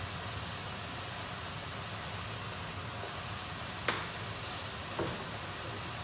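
A spiced sauce sizzling steadily in a wok, with one sharp click a little over three and a half seconds in.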